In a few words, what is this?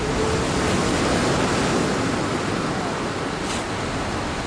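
sea waves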